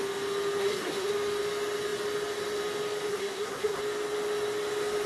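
Shop vacuum, run with its filter and bag taken out, running at full speed with a steady whine as it pulls suction through a vacuum table hold-down.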